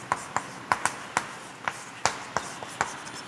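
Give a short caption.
Chalk writing on a blackboard: a string of sharp, irregular taps and short strokes as words are chalked.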